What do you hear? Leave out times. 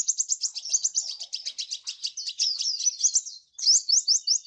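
Sunbird singing.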